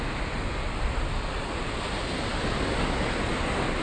旗津海水浴場, Kaoshiung City - Walking on the beach
Walking on the beach, Sound of the waves, Hot weather, Tourist